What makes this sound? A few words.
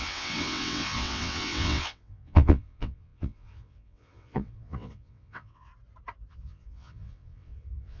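cordless drill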